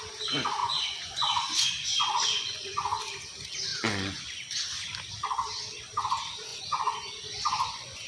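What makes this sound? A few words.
bird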